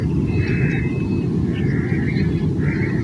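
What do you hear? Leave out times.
Birds chirping and calling faintly, many short scattered calls, over a steady low outdoor rumble.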